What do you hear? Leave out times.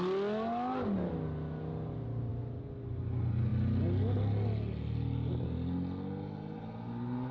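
Tuned Audi R8 V10 Plus with a Per4mance exhaust accelerating hard from a standstill.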